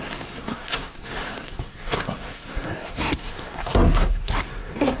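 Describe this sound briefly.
Footsteps on loose rock and gravel on a steep hiking trail, an irregular run of scuffs and crunches.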